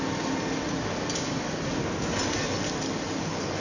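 Demolition excavator's engine and hydraulics running steadily while its crusher works a reinforced-concrete building, with a few sharp clinks of breaking concrete and debris.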